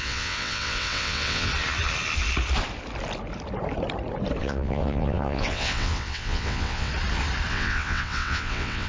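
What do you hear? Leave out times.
Ocean water splashing and churning at close range.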